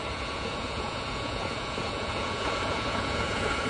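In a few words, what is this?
heat gun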